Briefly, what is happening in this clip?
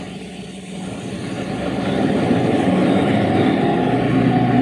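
Class 03 diesel shunter's eight-cylinder Gardner engine running with a steady drone as the locomotive works.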